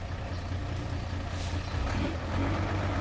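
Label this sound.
truck engine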